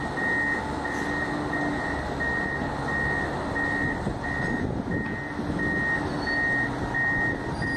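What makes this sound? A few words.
reversing alarm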